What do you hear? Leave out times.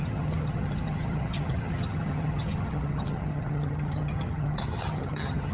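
Fingers mixing and squeezing rice with a mashed vegetable on steel plates: soft wet squishing.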